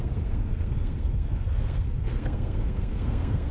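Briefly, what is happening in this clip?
Wind buffeting the microphone of a handlebar- or body-mounted camera on a mountain bike moving at speed. Under it, the tyres roll over dirt and dry leaf litter, with small rattles and clicks from the bike.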